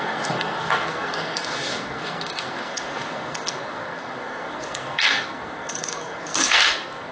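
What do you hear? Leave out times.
Scattered small clicks, taps and short scrapes of metal and hard plastic as a laptop's copper CPU heatsink is handled and seated in the open case, over a faint steady hiss.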